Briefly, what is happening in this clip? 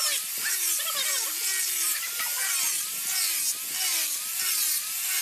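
Electric angle grinder fitted with a sanding disc, sanding a wooden board.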